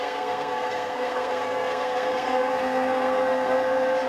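An-2 biplane's engine droning steadily, growing louder toward the end, as the plane noses up into a stall.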